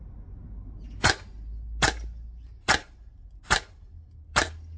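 Five semi-automatic shots from a Guns Modify HK416 A5 MWS gas blowback airsoft rifle, evenly spaced a little under a second apart, each a sharp crack with the bolt cycling, fired through a chronograph for a velocity test.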